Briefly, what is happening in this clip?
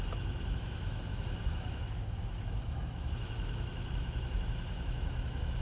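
Slow city traffic heard from inside a car: a steady low engine and road rumble.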